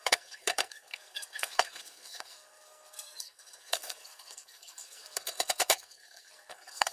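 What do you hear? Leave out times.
Aluminum window-frame profiles being handled on a wooden workbench: clusters of sharp clicks and taps, some in quick rattling runs, with gaps between them.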